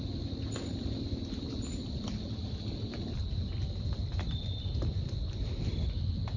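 Crickets or similar insects droning steadily at a high pitch in autumn woodland, over a low rumble, with a few scattered faint clicks.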